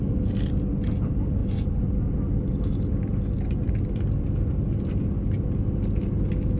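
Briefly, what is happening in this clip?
Passenger train in motion heard from inside the carriage: a steady low rumble with a faint constant hum, and scattered short clicks and rattles.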